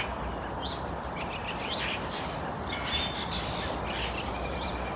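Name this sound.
jet airliner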